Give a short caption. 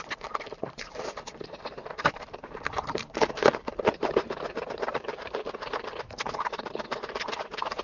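Close-miked ASMR eating sounds: fingers mixing rice with curry and a person chewing with mouth noises, heard as a dense, irregular run of small clicks and squelches.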